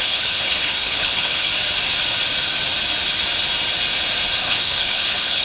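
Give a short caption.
Electric drill running at a steady speed, spinning a rubber one-piece rear main seal on a taped hole-saw mandrel while sandpaper is held against it to sand the seal's outside diameter down.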